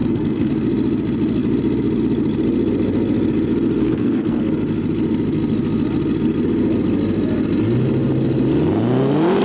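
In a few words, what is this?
drag motorcycle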